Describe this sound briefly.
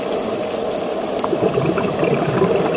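Underwater sound picked up through a camera's housing on a scuba dive: a steady rushing water noise.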